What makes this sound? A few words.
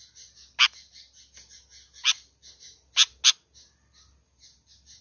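bird cage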